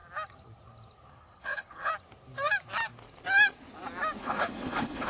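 A flock of Canada geese honking as it comes in to land. There are a few separate honks at first, the loudest about three and a half seconds in, then many overlapping honks from about four seconds on.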